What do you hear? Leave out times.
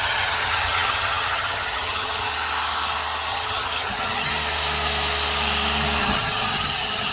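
Handheld electric orbital polisher used as a wet sander, running steadily against the boat's gelcoat hull with a motor hum and a rubbing hiss.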